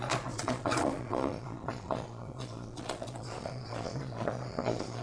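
Hand screwdriver turning out the screws that hold the switch box to a table saw: a run of faint, irregular small clicks and scrapes of metal, over a steady low hum.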